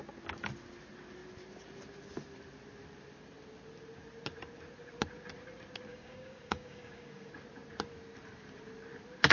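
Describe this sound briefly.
Small sharp clicks and taps of hobby tools on a cutting mat: tweezers and a hobby knife cutting a tiny brass photo-etch propeller free from its fret.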